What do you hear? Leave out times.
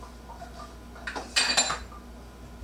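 Kitchenware being handled: utensils and dishes clattering.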